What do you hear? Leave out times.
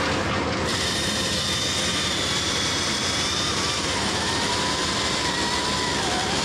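Husqvarna T542i top-handle two-stroke chainsaw running at high revs while cutting into a poplar trunk, its pitch wavering under load.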